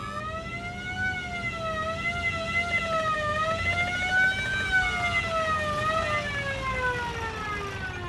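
Emergency vehicle siren wailing, its pitch sliding slowly up and down, over a low rumble. Near the end the pitch falls steadily and the siren fades.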